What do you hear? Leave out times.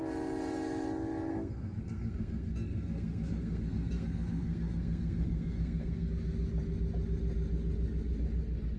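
Passenger train passing.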